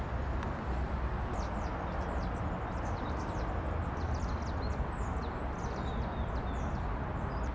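Small birds giving many short, high, falling chirps from about a second in until near the end, over a steady low rumble of distant city traffic.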